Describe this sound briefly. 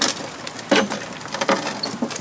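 Handling noise from a Husqvarna walk-behind lawn mower being tipped over to expose its deck.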